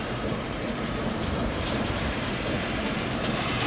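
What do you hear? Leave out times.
GWR King-class locomotive 6023 rolling slowly along the rails while being shunted, steel wheels squealing on the rail with a thin high squeal that comes and goes over a steady rumble.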